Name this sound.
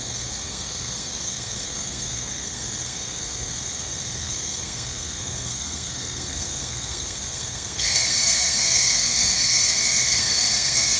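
servo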